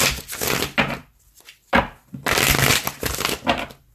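A deck of tarot cards being shuffled by hand in three papery bursts: about a second at the start, a short one near the middle, and a longer run in the second half.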